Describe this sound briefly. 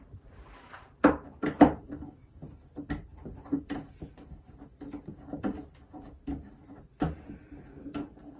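Hand screwdriver turning out the screws of a metal landing-gear unit mounted in a balsa model-aircraft wing: runs of small clicks, ticks and light knocks, with two short silent breaks.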